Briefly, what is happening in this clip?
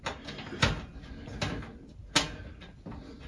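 Irregular clicks and knocks of screws being driven back into the washer dryer's housing with a hand screwdriver, with parts knocking as they are handled.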